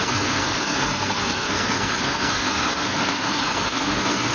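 Marinated chicken pieces and a watery masala sizzling steadily in hot oil in a pan.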